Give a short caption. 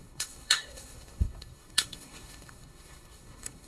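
Hands crumbling and pulling apart the compacted, root-bound soil ball of an Echeveria elegans colony: soft crackling and rustling of dry roots and substrate.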